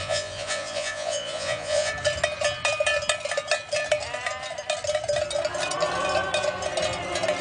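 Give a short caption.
Many sheep bells clanking in a dense, irregular jangle as a large flock of sheep walks along.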